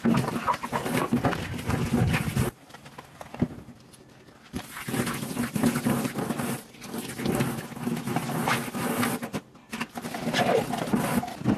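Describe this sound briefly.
Washing up by hand at a stainless steel kitchen sink: a sponge scrubbing and water from the faucet splashing, with sharp knocks of dishes and metal against the sink. It comes in irregular stretches broken by short pauses.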